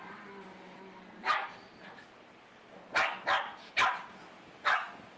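A dog barking five short, sharp times: one bark about a second in, then four more in quick succession over the next two seconds.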